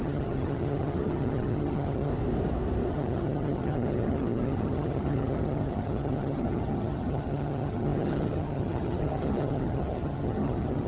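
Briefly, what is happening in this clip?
Keikyu 1000 series electric train with Toshiba IGBT-VVVF inverters running along the line, heard from inside the car: a steady rumble of wheels on rail with a few rail-joint knocks.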